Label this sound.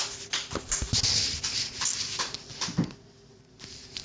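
camera handling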